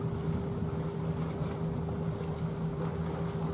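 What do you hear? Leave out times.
Steady low drone of a small motor boat's engine running underway across the water.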